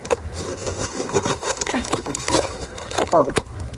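A knife cutting through a cardboard box and its packing tape, with the flaps pulled open by hand: a run of irregular sharp scrapes and clicks. A few faint voices are heard over it.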